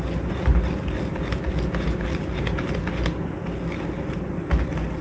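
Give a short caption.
Wire whisk beating sweetened condensed milk and water in a bowl.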